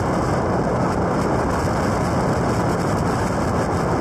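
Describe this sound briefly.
Motorcycle riding at speed: the engine runs steadily under a heavy rush of wind over the microphone.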